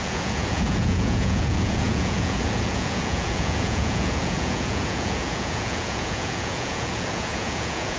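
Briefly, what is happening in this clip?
Heavy rain falling steadily on tiled roofs and trees.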